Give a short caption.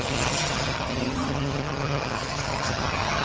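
Street traffic: a steady low rumble.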